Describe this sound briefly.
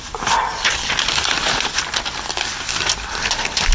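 Tape being pulled off the roll and pressed around the joint of a foil-covered duct pipe.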